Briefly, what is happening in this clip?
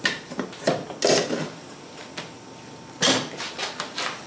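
Irregular knocks and thumps from a small rubber cart tire being handled and set down on a plastic folding table.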